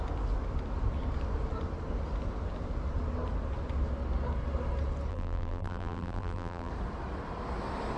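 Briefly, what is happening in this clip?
Street traffic noise: a steady low rumble of road vehicles with a wash of city background sound.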